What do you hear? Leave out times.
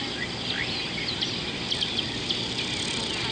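Steady riverside chorus of insects and frogs: a dense mass of short, rapid chirps.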